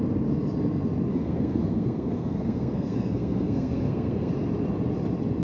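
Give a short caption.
Motorcycle engine and wind noise from the rider's own bike, easing off gradually as the bike slows down.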